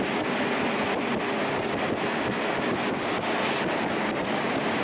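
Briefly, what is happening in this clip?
Steady rushing noise of a moving train heard from inside the carriage, its wheels running on the rails.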